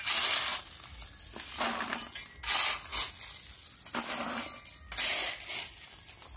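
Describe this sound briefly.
Steel shovel scraping into crushed gravel, with the stones rattling as they are tipped into a plastic bucket.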